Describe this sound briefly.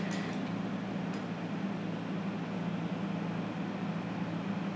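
Steady low electrical hum with a few faint, short clicks.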